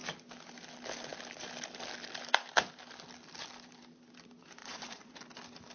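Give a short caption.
Clear plastic bag crinkling and rustling as the wireless modem-router inside it is handled. There are a few sharp knocks.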